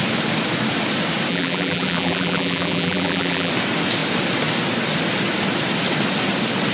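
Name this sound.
rain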